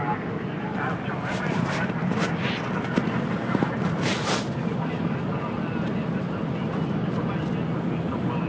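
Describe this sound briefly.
Steady road and engine noise inside a moving car's cabin at highway speed.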